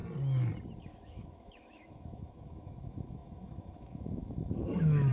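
Male lion roaring: two long, loud roars that fall in pitch, one about half a second in and one near the end, with a lower rumble between them.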